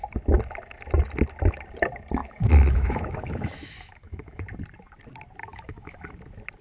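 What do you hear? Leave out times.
Diver's regulator breathing underwater.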